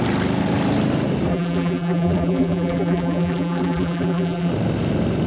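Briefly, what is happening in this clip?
A motorcycle's engine heard from on board, pulling away and accelerating through the gears: its note climbs in several pulls, dropping at each shift.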